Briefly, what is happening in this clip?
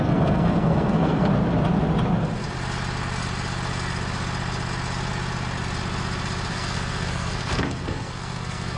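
Wood-Mizer LT35 band sawmill.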